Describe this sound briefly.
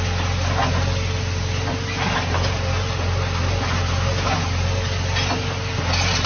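JCB 3DX backhoe loader's diesel engine running steadily, with a hydraulic whine that cuts in and out as the backhoe levers are worked. A few scattered knocks come from the bucket working through rubble.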